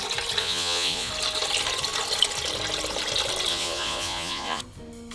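Water pouring in a stream from a glass jar of tomatoes into an empty enamel pot, splashing steadily. It stops about four and a half seconds in and is followed by a short click.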